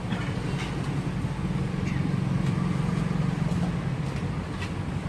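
Steady low rumble of a motor vehicle engine, growing louder about two seconds in and easing off again, with a few faint clicks over it.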